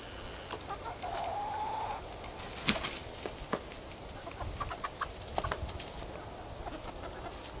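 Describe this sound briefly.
Barred Rock and Wyandotte hens clucking.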